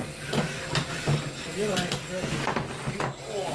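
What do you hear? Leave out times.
Small radio-controlled combat robots clattering around a tabletop arena, with frequent sharp clicks and knocks as they bump into each other and the arena walls. People's voices can be heard over them.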